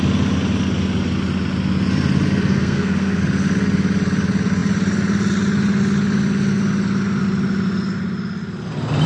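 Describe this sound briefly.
Light truck's engine running steadily under way, heard from inside the cab with road noise.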